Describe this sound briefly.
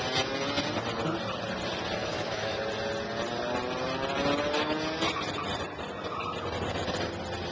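Several racing kart engines running hard at high revs, overlapping as the karts pass one after another. Their pitch climbs as they accelerate and drops as each goes by.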